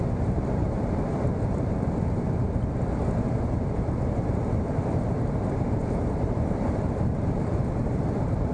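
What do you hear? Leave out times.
Steady cabin roar of a 2017 Suzuki Swift 1.0 Boosterjet (turbocharged three-cylinder, six-speed automatic) running flat out near its top speed of about 180 km/h: wind and tyre noise over the engine.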